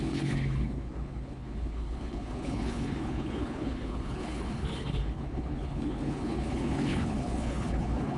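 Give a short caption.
Street traffic heard from a car driving through city traffic: a steady low road and engine rumble.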